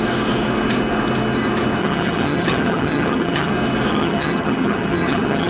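Photocopier touchscreen control panel giving a short high beep at each tap of a finger, several times at uneven intervals, over a low steady hum.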